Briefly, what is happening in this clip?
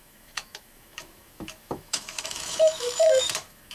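Beha cuckoo clock movement with echo feature, ticking steadily.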